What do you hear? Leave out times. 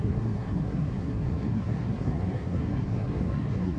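Airliner cabin noise during the descent: the steady low roar of jet engines and rushing air heard from inside the cabin, with a thin steady whine over it.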